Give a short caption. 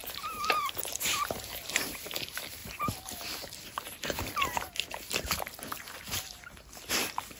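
Newborn puppies nursing.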